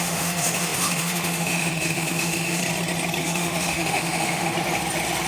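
A car engine idling steadily, with an even, unchanging hum.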